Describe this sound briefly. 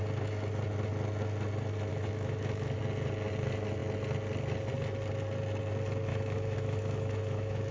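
A belt-driven meat grinder running steadily: a constant low motor hum with a steady higher whine, as its auger grinds sugar-coated candy balls and pushes them out through the plate.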